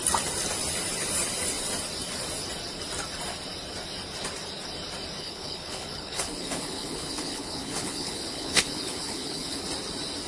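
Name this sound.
insects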